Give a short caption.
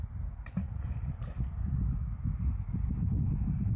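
Wind buffeting the microphone throughout.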